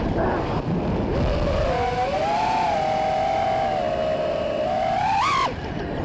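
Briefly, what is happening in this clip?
FPV quadcopter's motors and propellers whining, heard close up on the onboard camera. The pitch swings up and down with the throttle.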